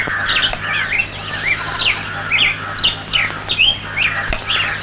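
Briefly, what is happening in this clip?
Many small birds chirping in a dense, continuous chorus of short, quick calls, over a steady low hum, with a few faint clicks.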